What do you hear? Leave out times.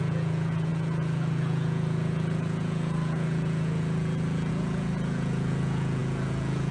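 Engine running at a steady idle, a low even hum that holds its pitch throughout.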